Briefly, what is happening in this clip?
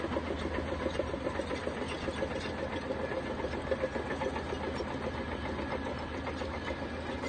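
Heavy diesel construction machinery working, its engine running hard with a fast clattering rhythm.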